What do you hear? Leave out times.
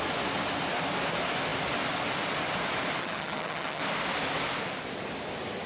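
River rapids rushing over stones.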